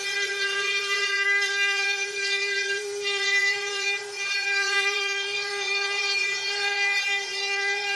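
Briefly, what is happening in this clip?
Spindles of a multi-head CNC wood router whining at a steady high pitch while carving floral relief into wooden panels, over a hiss from the cutting, with a few brief dips.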